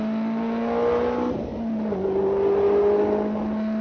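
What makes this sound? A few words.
car engine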